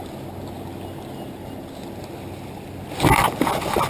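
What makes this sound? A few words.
boat engine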